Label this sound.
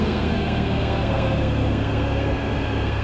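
ATV engine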